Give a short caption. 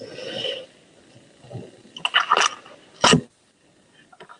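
Sheet of paper handled and shifted close to the microphone: scattered rustles and crinkles.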